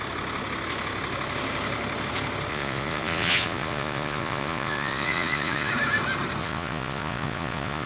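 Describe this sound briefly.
Semi truck's diesel engine idling steadily.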